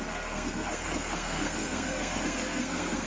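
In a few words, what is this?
tractor engine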